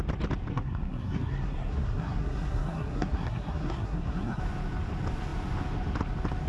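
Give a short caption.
Twin outboard motors on a RIB boat running at high speed, a steady engine drone under rushing wind on the microphone and water noise from the hull.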